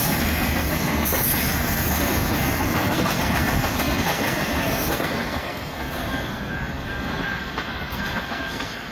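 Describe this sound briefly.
Intermodal well-car freight train rolling past with loud wheel clatter on the rails.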